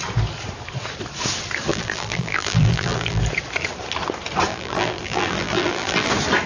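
Piglets rooting through straw bedding: crackling rustles of straw and short pig grunts, with a louder low grunt about three seconds in.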